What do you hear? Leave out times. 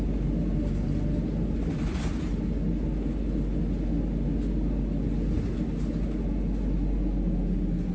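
ADL Pointer Dart single-decker bus under way, heard from inside the passenger saloon: a steady engine drone over road rumble. Brief swells of noise come several times.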